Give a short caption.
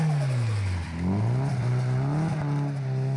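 A car engine revving up and falling back again and again as the car slides around on wet tarmac.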